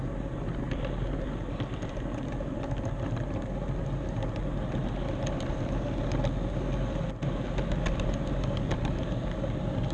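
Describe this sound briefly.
HO scale model train running along the track: a steady motor whir and wheel-on-rail rumble with faint scattered clicks, carried through the train the camera rides on.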